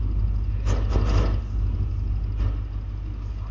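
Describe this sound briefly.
Northern Class 156 Sprinter diesel multiple unit running slowly over pointwork, its diesel engine rumbling steadily with scattered clicks and clacks of wheels over the points.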